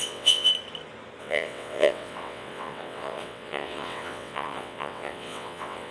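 Wooden spatula stirring thick masala in a clay pot: scattered knocks and scrapes of wood on earthenware, with a brief ringing clink about half a second in.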